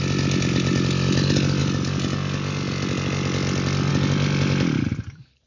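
Hitachi CG33 brush cutter's 33 cc two-stroke engine running steadily, then cut off about four and a half seconds in and dying away quickly.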